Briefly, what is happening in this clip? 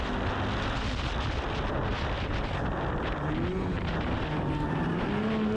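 Two-stroke snowmobile engine running hard, its pitch rising and falling again and again as the throttle is worked, with wind noise on the microphone.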